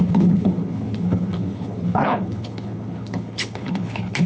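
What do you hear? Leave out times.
Irregular clicks and knocks of a Makita UH007G cordless hedge trimmer's plastic housing and loose parts being handled and set down on a concrete floor, over a steady low hum.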